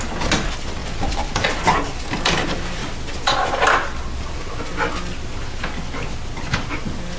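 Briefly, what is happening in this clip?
A golden retriever working as a scent-detection dog, sniffing in short bursts and panting as it searches, with scattered light clicks.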